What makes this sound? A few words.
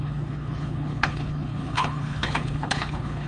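power tool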